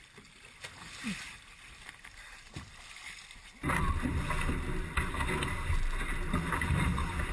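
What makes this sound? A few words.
sailboat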